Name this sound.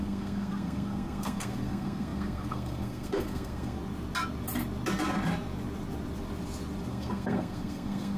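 utensils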